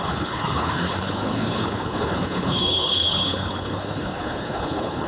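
Steady street traffic noise with a vehicle engine's low hum, and a short high-pitched beep about two and a half seconds in.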